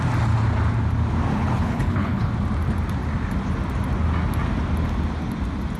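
Steady low rumble of vehicle traffic and running car engines, with one sharp click right at the start.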